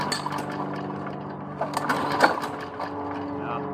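Small gasoline push-mower engine running steadily at idle, with a few sharp clicks and knocks over it.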